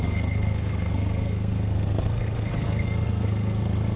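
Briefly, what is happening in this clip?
Off-road vehicle engine running steadily as it drives down a rough dirt trail.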